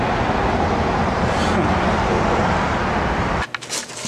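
Steady city street and traffic noise with a deep rumble, cutting off suddenly near the end.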